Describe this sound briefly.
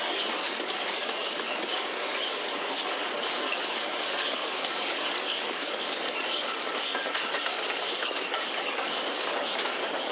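Steam-hauled train running, heard from an open carriage window behind an LMS Stanier Class 5 4-6-0 locomotive.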